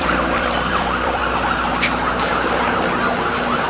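Several emergency-vehicle sirens wailing at once, their rising and falling pitches overlapping, over a steady low rumble of street noise.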